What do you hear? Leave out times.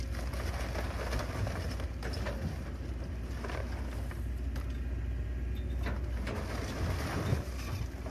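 Hydraulic excavator tearing apart a motorhome: irregular crunching, cracking and splintering of the RV's wood framing and siding over the steady drone of the excavator's diesel engine, with a few louder bangs scattered through.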